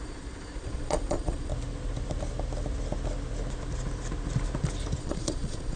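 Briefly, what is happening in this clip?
Small metal clicks and taps of a precision screwdriver and tiny screws as screws are backed out of a smartphone's internal bracket, scattered and irregular.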